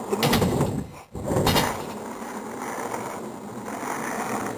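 Skateboard wheels rolling over rough asphalt: a steady, gritty rolling noise, with two louder surges in the first two seconds and a brief dip between them.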